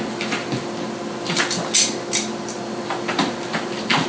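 A cat's paws and claws scrabbling and skidding on a hardwood floor as it pounces, a scatter of irregular taps and scrapes, the loudest a sharp scrape about two seconds in.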